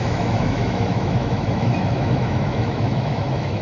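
Steady low rumble of a train on the line, fading slowly as it draws away.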